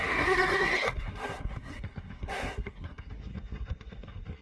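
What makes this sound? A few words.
horse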